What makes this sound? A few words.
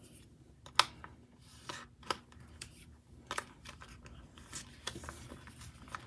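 plastic sleeve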